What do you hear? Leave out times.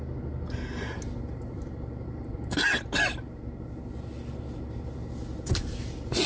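A man clearing his throat in short hacks while composing himself.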